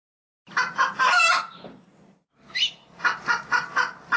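A rooster crowing, a short crow of two quick notes and a longer one, then a chicken clucking about five times in quick succession.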